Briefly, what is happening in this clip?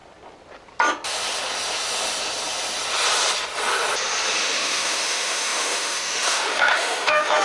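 Oxy-fuel cutting torch hissing steadily as it burns through heavy box steel.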